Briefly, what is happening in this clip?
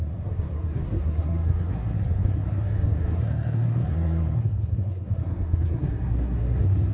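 A truck driving on a highway, heard from inside the cab: steady engine and road noise.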